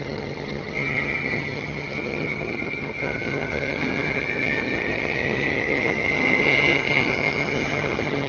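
Evolve electric skateboard under way on tarmac: a steady wheel-and-road rumble, with the motor whine coming in about half a second in and rising slowly in pitch as the board picks up speed.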